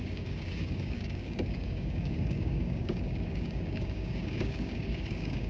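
Heavy rain falling on a car's roof and windscreen, heard from inside the cabin while driving, over steady low engine and road noise, with scattered light ticks of drops.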